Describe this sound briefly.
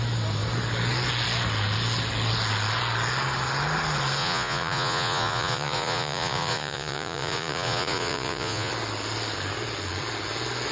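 New Holland TM120 tractor's diesel engine running hard under full load while pulling a weight-transfer sled: a loud, steady drone whose pitch wavers slightly.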